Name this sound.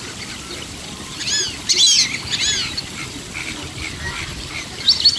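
birds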